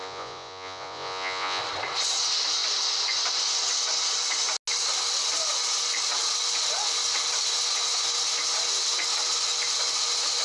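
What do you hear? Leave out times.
Sawmill band saw running and cutting through a log with a loud, steady high-pitched hiss.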